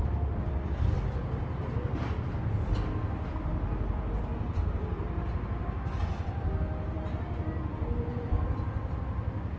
Zhongzhi Rd., Yuli Township - small Town
small Town, Sitting under a tree
Zoom H2n MS +XY
Yuli Township, Hualien County, Taiwan, 7 September